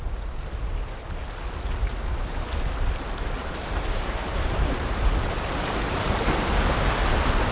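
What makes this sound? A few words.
wind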